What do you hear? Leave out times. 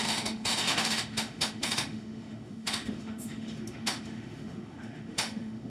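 Dry-erase marker writing on a whiteboard: a quick run of scratchy strokes.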